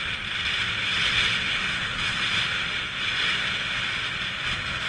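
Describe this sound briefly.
Yamaha 125cc single-cylinder four-stroke scooter under way, heard faintly through an action camera: a steady rush of wind and road noise over the low engine hum.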